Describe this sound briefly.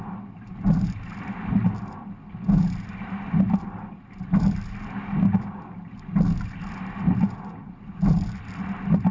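Quadruple scull being rowed hard.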